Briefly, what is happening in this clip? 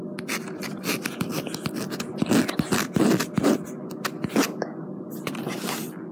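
Handling noise: rustling and scattered clicks and knocks as a phone is moved about and things close to it are handled.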